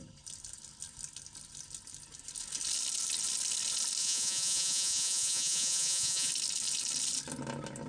Sound effects > Objects / House appliances
Sink. water
Sink from kitchen Recorded that sound by myself with Recorder H1 Essential
Sink, Sink-Water, stream